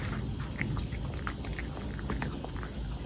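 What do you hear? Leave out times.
A cat eating wet cat food from a plate: faint, quick, irregular chewing and smacking clicks as it gulps the meaty chunks.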